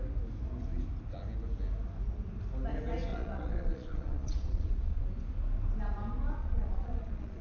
Via di Cavana, Trieste, Italy - night ambience
night ambience at Via di Cavana, all shops and cafes are closed.
(SD702, DPA4060)